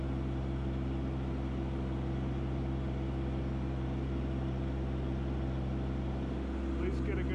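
Mahindra eMax 20S HST subcompact tractor's small diesel engine running steadily at a constant working speed while the tractor drives along a gravel driveway.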